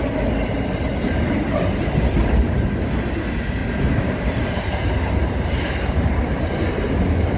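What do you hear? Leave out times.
Container freight train's wagons rolling past close by: a steady, loud rumble of wheels on rail, with irregular clicks and clanks as the wheels cross rail joints.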